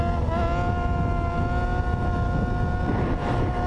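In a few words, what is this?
motorcycle engine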